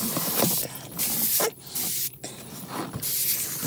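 Hand cleaning inside a car's back seat: a series of short hissing strokes, roughly one or two a second, with brief gaps between them.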